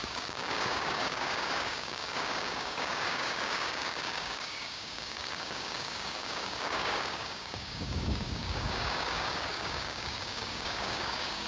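Heavy rain pouring down on the road and its surroundings: a dense steady hiss that swells and eases every couple of seconds, with a low rumble about eight seconds in.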